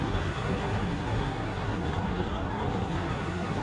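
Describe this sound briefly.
BMW E90 330i's 3.0-litre straight-six engine under hard track driving, heard inside the cabin, its note rising and falling with the throttle, over steady road and tyre noise.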